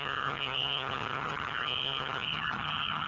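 Military convoy vehicle's engine running steadily, with thin, indistinct radio voices over it. The engine note shifts about halfway through.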